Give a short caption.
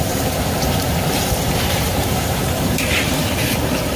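Hot oil sizzling steadily in a wok as shrimp chips fry and puff.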